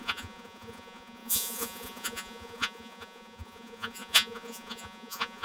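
Metal kitchen tongs clicking and scraping faintly against a ceramic bowl as bread is turned in egg batter, a scatter of light clicks with a brief hiss about one and a half seconds in and a short squeak near the end. A steady low hum runs underneath.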